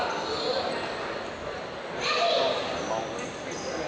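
Indistinct voices of people talking in a large echoing hall, with one voice standing out louder a little past halfway.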